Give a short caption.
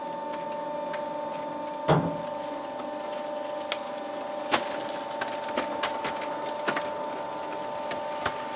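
Trash compactor crushing plastic waste: a steady machine hum with scattered sharp cracks and snaps of plastic giving way.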